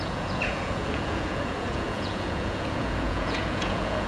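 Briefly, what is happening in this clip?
Steady background street traffic noise, with a few brief, faint high chirps scattered through it.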